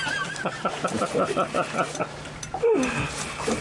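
A man laughing: a quick run of about ten short pulses, around six a second, lasting under two seconds, followed by a brief falling vocal sound about three seconds in.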